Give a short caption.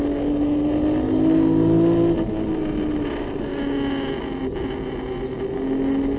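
BMW E21's naturally aspirated 2.7-litre M20 straight-six race engine, heard from inside the cabin, at full throttle on a circuit lap. The pitch climbs again and again and falls back sharply at gear changes and lifts for corners.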